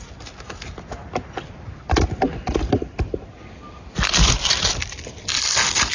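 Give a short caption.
Dry, papery garlic skins crackling and tearing as a head of garlic is broken apart and the cloves are peeled by hand, with scattered small clicks.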